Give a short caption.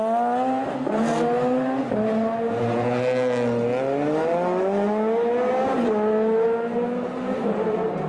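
Rally car engines revving hard, with repeated rising pitch sweeps that drop back at each gear change as the cars accelerate, brake and shift down through the corners. Several cars pass in turn.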